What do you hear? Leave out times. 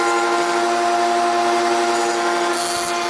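Table-mounted router with a 45-degree chamfering bit running with a steady whine while chamfering the edges of stained wood pieces. Its note and loudness shift slightly a few times.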